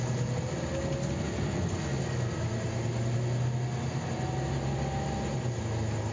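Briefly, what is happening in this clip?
Volvo B9TL double-decker bus's six-cylinder diesel engine and driveline heard from inside the passenger saloon while the bus is under way. The engine note rises and falls as the bus accelerates and eases off, with a whine that glides up and down, over steady road noise.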